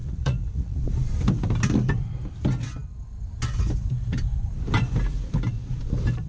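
A string of close knocks, clicks and rustles from gear being handled right by the microphone, over a steady low rumble.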